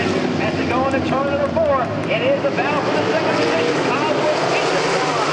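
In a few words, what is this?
race car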